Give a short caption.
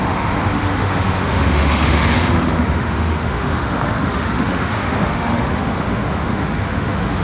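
Street traffic: cars driving steadily past on a city avenue.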